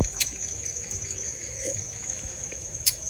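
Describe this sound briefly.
Steady high-pitched insect trill.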